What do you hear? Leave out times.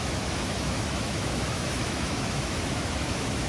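Waterfall: a steady, loud rush of white water pouring over a rock ledge into the river below.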